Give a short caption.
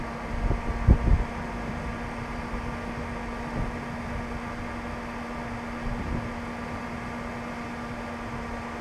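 A steady mechanical hum with a few fixed tones runs throughout.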